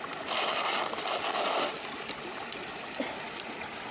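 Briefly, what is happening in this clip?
Small shellfish being rinsed in a woven bamboo basket dipped in shallow stream water.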